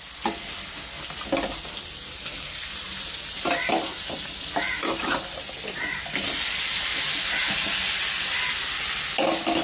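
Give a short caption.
Marinated chicken frying in a kadai: a steady sizzle.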